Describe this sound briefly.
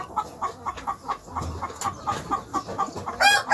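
Chickens clucking.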